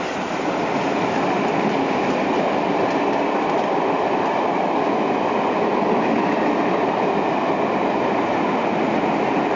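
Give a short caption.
A long whistle blast of several steady tones.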